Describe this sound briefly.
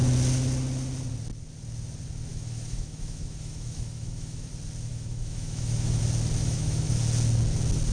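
Motorboat engine running under way, with water rushing in the wake and wind buffeting the microphone.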